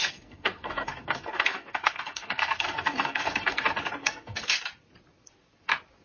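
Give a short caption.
Light clicks and clatter of dishes and food being handled at a table.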